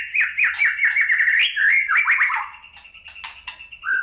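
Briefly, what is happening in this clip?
White-rumped shama singing.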